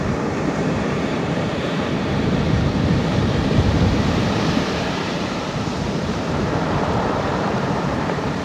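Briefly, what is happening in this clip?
Ocean surf washing in over a pebble beach and draining back out, swelling louder a few times as each wave comes in.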